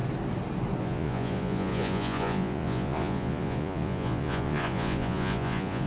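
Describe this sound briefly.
Stiff, glossy fabric rustling and crinkling as hands bend a strip of folded pleats into a ring. There are a few sharp crackles.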